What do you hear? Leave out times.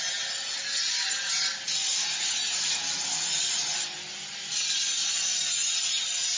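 Handheld angle grinder grinding a welded steel frame: a harsh, high hissing grind that eases off and comes back several times.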